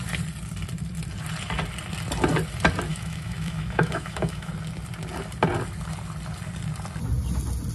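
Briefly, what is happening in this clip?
Egg and a slice of ham sizzling in a square non-stick egg pan, with a spatula scraping and clicking against the pan as the ham is flipped over the egg.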